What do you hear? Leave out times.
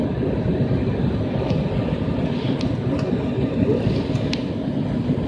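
Steady low cabin noise of an airliner on final approach with flaps extended, engine and airflow noise heard from a window seat, with a few faint clicks.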